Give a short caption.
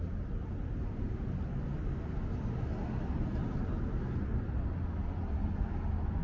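Downtown street traffic: a steady wash of cars and engines passing.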